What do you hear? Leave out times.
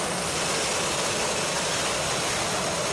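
A Boeing 737-800's two CFM56-7B turbofan engines running at taxi power as the airliner taxis past, giving a steady jet noise.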